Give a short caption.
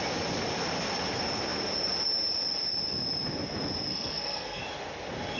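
Intermodal freight train of container flat wagons rolling steadily past: a continuous rumble of wheels on rail with repeated clicks over rail joints.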